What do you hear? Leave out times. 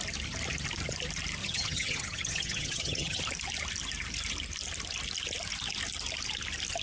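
Water trickling and splashing steadily into a koi pond, an even, continuous hiss.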